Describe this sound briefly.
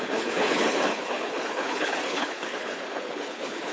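Freight train cars passing at close range, their steel wheels rolling and rattling on the rails in a steady loud rush of noise.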